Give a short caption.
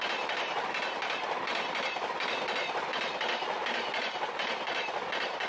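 An Indian Railways express of LHB coaches, hauled by an electric locomotive, passing close by at speed: a loud rush with a rapid, regular clickety-clack of wheels over rail joints.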